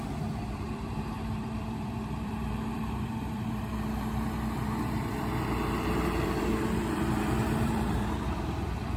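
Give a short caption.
A procession of farm tractors driving past one after another, their diesel engines running steadily and swelling as each one passes close.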